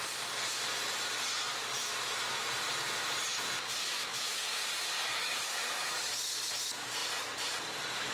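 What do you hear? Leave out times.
Bench belt-and-disc sander running steadily while a metal rear shock part is pressed against the belt and ground down, giving a continuous grinding noise.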